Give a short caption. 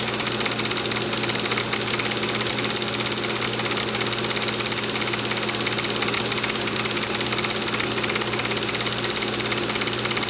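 Film projector running steadily: an even mechanical whir with a rapid, regular clatter from the film transport.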